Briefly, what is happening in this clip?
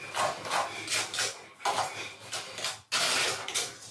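Trowel scraping tile adhesive across the back of a skirting tile in quick, uneven strokes.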